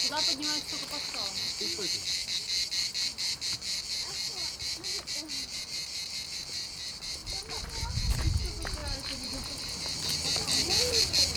Sudak, Crimea, Ukraine - Genoese Fortress - Climbing the coast healing walk - from sea to cliff
This is a recover-hike, setting off at the beach leading straight up to the reef-lining cliffs, themselves edged by the mighty genoese fortress. as the political situation killed off the tourism drastically, you will hear us passing desparate tourist-attraction-sellers, meet locals hanging about and some other lost travellers like us. there's pebbles under our feet and the kids climb the extremely dangerous rocks which for several hundred years kept away any enemy. you follow us until the zoom recorder reaches the top, where wind and waves and the snippets of the starting nightlife -for noone- from deep down mix together into an eary cocktail.
12 July 2015